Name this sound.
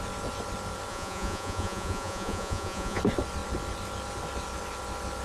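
webcam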